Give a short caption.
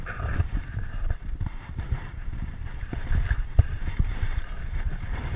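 Wind rumbling on a head-mounted GoPro's microphone, with scattered clicks and knocks as climbing rope and steel cable are handled.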